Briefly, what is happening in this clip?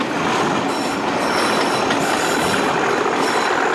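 Class 37 diesel locomotive's English Electric V12 engine running hard under power, heard from an open carriage window a few coaches behind, mixed with wheel and rail noise.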